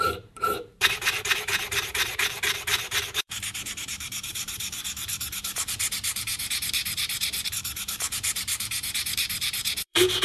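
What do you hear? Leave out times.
A brass lamp part being worked by hand with an abrasive tool.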